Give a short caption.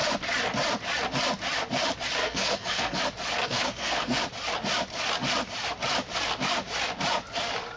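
Handsaw crosscutting through a thick glued-up wooden workbench top, cutting it to final length.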